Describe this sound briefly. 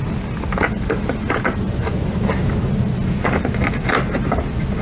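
Scattered light clicks and taps of hands handling a Dereal 62cc chainsaw's plastic housing.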